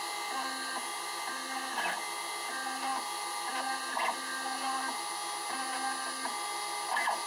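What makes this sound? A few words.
stepper motor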